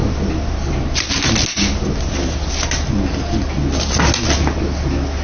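Cat's claws raking a corrugated cardboard scratching pad: about four short, scratchy strokes a second or so apart.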